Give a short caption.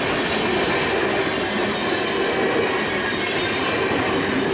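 Cars of a long mixed freight train rolling steadily past: the steady rumble and clatter of steel wheels on the rails, with thin high squealing tones running through it.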